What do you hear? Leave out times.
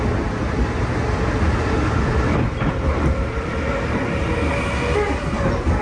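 JR East 211 series electric multiple unit with field-added excitation control, running on the line and heard from inside the passenger car: a steady wheel-and-track rumble with a faint steady whine, and an occasional click from the rail joints.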